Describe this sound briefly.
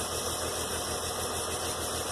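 Old wheel loader's diesel engine running just after a cold start, still warming up.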